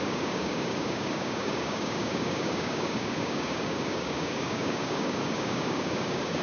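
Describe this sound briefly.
Steady rushing sound of running water.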